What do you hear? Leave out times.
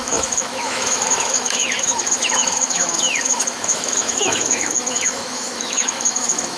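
Insects trilling in a high, finely pulsed drone, broken now and then by short pauses, with faint short chirps and two sharp clicks behind it.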